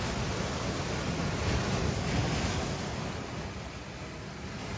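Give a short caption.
Ocean waves breaking on a rocky boulder shore, the surf swelling and ebbing in about four long surges of hissing, washing water.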